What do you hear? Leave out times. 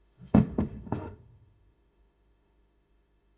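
Heavy cast-iron stocking hanger knocking against a table as it is handled.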